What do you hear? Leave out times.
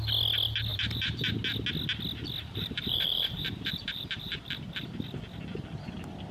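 Insects chirping in fast, evenly spaced high pulses.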